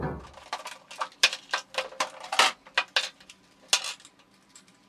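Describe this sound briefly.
Knocks and clinks of metal muffler parts being handled.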